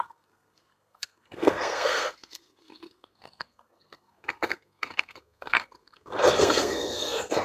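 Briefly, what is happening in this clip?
Close-miked eating sounds of braised beef bone marrow.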